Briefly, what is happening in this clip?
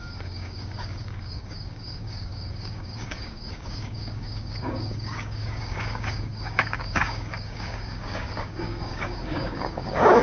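Crickets chirping steadily in a high, fast pulsing trill, under scattered cloth rustles and small clicks of trouser fabric and waistband fasteners being handled.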